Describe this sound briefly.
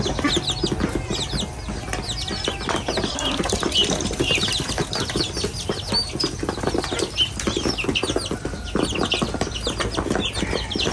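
A mixed flock of chickens, chicks and ducklings feeding: a dense run of rapid pecking and bill-clicking at the feed, with a few short peeps and soft clucks now and then.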